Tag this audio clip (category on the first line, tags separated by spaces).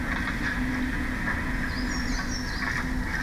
Soundscapes > Nature
raspberry-pi natural-soundscape